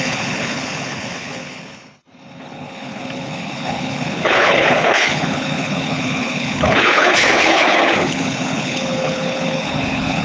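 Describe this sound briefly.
JCB backhoe loader's diesel engine running steadily while the backhoe arm works, lifting steel sheets off a truck. Several louder knocks and clatters cut through the engine noise.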